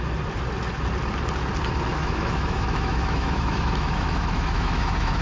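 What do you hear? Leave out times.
Ford Super Duty pickup truck engine idling steadily, a low rumble that grows gradually louder.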